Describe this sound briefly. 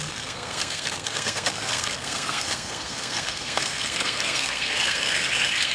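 Outdoor ambience of birds and insects chirping.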